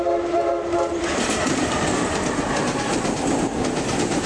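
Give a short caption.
Amtrak Acela Express high-speed trainset passing at speed.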